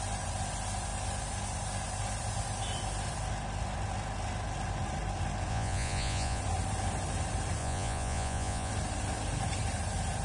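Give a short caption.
Compressed-air paint spray gun hissing steadily as it sprays paint onto a wall.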